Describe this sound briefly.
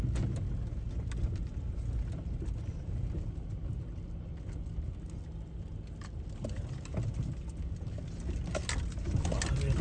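Car driving slowly over a rough, rocky dirt road, heard from inside the cabin: a steady low rumble of engine and tyres.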